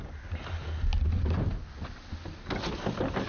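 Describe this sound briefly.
Several sharp knocks and handling sounds as people climb into a car through its open doors, over a steady low rumble.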